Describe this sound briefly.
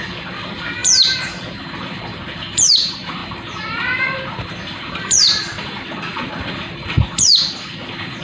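Female white-eye (pleci) calling.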